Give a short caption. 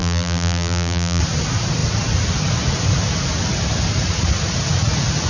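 Wind buffeting the microphone: a steady rushing noise with a deep, flickering rumble underneath.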